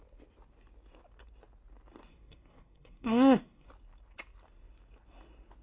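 A mouthful of shrimp being chewed with the mouth closed: soft, wet clicks and smacks. A little past halfway comes one loud hummed 'mmm' of enjoyment that rises and then falls in pitch.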